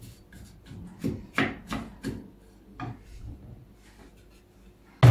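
A wooden spoon scraping and knocking in a pan as sliced vegetables are stirred, a few soft strokes. About four and a half seconds in comes a louder rasping scrape of kitchenware, under a second long.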